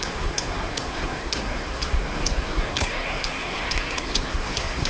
Sunny afternoon over the river Bug, fishing, birds, generally the sounds of nature and fat man trying to go through the mud...
Poland, 10 May 2018